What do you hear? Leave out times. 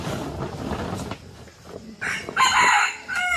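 A plastic tarp rustling loudly as it is dragged off a rack of drying corn.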